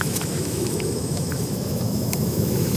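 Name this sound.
footsteps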